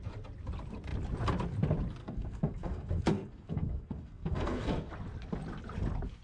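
Wind buffeting the microphone and water slapping against a small skiff's hull, with irregular knocks and rustles from movement in the boat.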